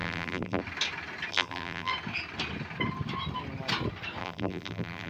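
Sonalika DI-734 tractor's three-cylinder diesel engine running, with irregular clattering and knocking from farm machinery throughout.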